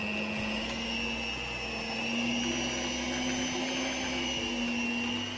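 Electric stand mixer running with its twin beaters in cream cheese, a steady motor whine that rises slightly in pitch about two seconds in.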